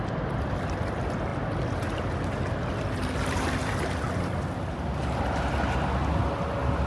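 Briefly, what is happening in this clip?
Outdoor waterfront ambience dominated by wind buffeting the microphone.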